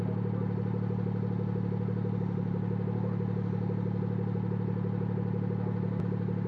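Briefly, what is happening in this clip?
BMW 340i turbocharged straight-six idling during cold-start warmup, heard at the exhaust from under the car.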